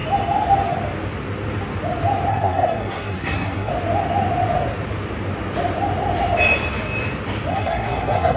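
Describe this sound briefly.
A dove cooing.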